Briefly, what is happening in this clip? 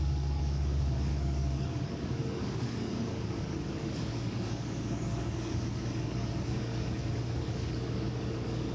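Cummins ISL straight-six diesel engine of a 2006 New Flyer D40LF city bus running with a steady low drone.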